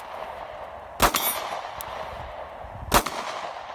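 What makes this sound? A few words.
pistol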